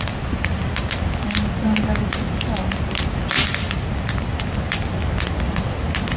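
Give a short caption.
Wood campfire crackling, with irregular sharp pops and snaps from the burning branches.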